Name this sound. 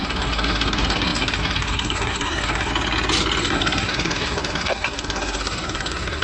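tractor engine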